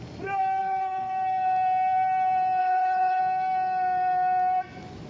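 A loud horn sounding one steady note for about four seconds. It comes in about half a second in and cuts off sharply.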